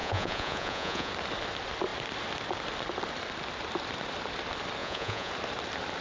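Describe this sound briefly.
Steady rain, an even hiss with scattered drops ticking now and then.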